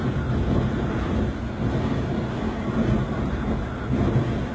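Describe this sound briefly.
Typhoon wind and rain against a high-rise flat, heard from inside through the windows: a loud, steady rumbling rush that surges and eases.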